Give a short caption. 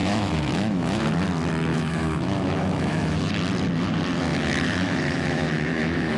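Racing ATV engines revving, their pitch rising and falling with the throttle.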